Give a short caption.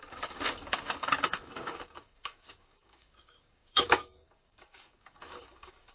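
Irregular clattering and knocking of steel plates and wood pieces stacked on a small castored dolly as it is handled.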